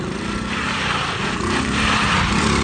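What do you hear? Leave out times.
Small motorcycle engines revving up and falling back again and again as riders pass close by, attempting wheelies.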